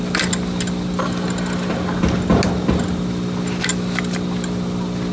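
A few sharp metallic clicks and a soft scrape from an Allen wrench, screws and the top cap being worked loose on a Paslode pneumatic framing stapler. A steady low hum sounds throughout.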